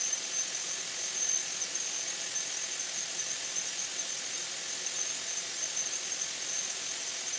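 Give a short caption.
Carpet-cleaning extraction vacuum pulling air through its hose and hand upholstery tool: a steady, high whistling hiss that holds even throughout.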